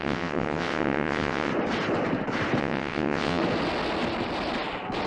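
Dense, continuous rifle fire from many infantry rifles, shots overlapping into a steady battle crackle.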